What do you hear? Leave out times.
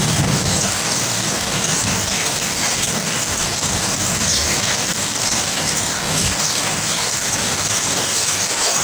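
Steady rain.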